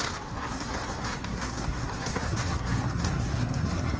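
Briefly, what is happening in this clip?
Wire shopping cart rolling over a hard store floor.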